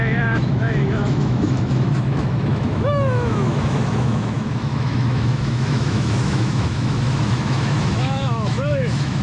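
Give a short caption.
Small dragon-themed family roller coaster train running on its steel track, a loud steady rumble of wheels and rushing air, with short high squeals rising and falling on and off.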